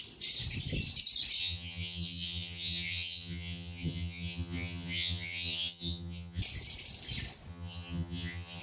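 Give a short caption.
Busy, continuous high-pitched bird chirping and chattering, with soft low thumps from handling mixed in.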